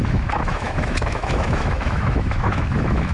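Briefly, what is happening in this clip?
Mountain bike descending a rough, rocky trail: continuous wind buffeting on the microphone over the rush of tyres, with frequent small knocks and rattles from the bike.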